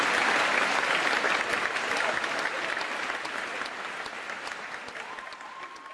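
Audience applauding, the applause gradually fading away toward the end.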